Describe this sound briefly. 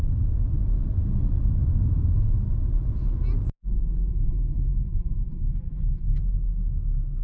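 Steady low road rumble of a car driving, heard from inside the cabin.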